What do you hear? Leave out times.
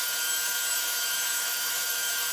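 DeWalt router spindle running at speed with a steady high whine.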